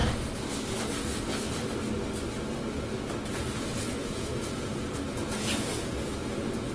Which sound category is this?
Sound effects > Human sounds and actions